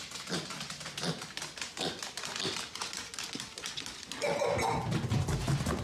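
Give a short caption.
A piglet's hooves clicking and tapping rapidly on a hardwood floor as it trots along.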